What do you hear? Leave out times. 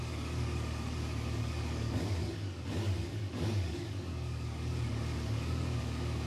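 Yamaha FJ-09's inline three-cylinder engine idling in neutral, revved by hand with the throttle several times, the pitch rising and falling back each time.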